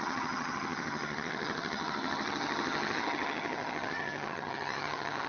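Helicopter rotor chopping in a rapid, even beat, loud and steady.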